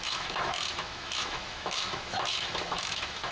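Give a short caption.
Hand ratchet with a socket on an extension clicking in short runs, with brief pauses between swings, as half-inch bolts holding the chrome hood bar are worked loose from the underside of the hood.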